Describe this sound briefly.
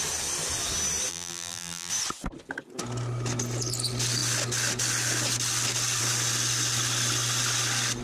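Power tools cutting 0.063-inch aluminum sheet.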